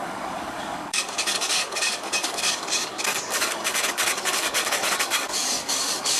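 Sandpaper rubbed quickly back and forth over the cut end of a steel pipe to smooth its sharp edge: a fast run of scratchy strokes starting about half a second in.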